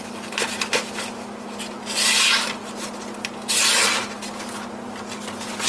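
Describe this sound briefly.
A hand-forged knife slicing through a sheet of paper in two longer hissing cuts, with paper rustling and shorter cuts before them, in a sharpness test.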